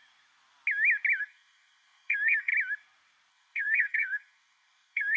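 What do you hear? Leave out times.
A nightjar singing.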